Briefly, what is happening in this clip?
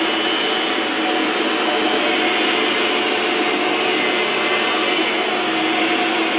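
Yunnan CY-K500T flat-bed CNC lathe running.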